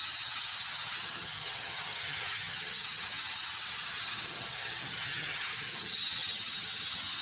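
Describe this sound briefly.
Electric hand grinder fitted with a sanding disc, running with a steady high whine and a rough hiss as it sands wood.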